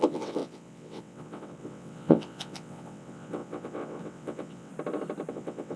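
Hand-tool work on a car engine: runs of light, quick clicks and small metal handling noises, with one sharper knock about two seconds in.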